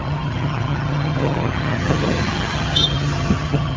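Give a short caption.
Busy street ambience: motorbike engines running and passing in a steady low hum.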